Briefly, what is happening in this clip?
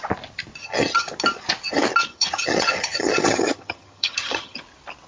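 Close-up eating sounds: wet chewing and mouth noises, with chopsticks clicking against a ceramic bowl.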